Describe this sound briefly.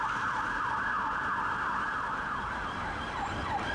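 Emergency vehicle siren on a fast yelp.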